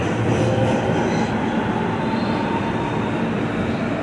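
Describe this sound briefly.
Kawasaki R160B subway car with Siemens propulsion running through a tunnel, heard from inside the car: a steady rumble of wheels on rail. Over it, the traction motors whine in thin tones that rise slowly in pitch.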